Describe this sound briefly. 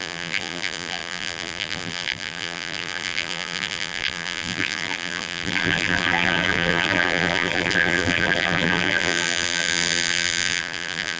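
Scuba diver breathing underwater through a regulator: three long bursts of exhaust bubbles, with a short hiss after the first and the last.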